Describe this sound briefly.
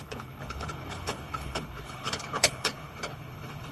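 Scattered clicks and light knocks as a universal door-lock actuator and its metal lock rods are handled and fitted inside a bare car door, over a steady low hum.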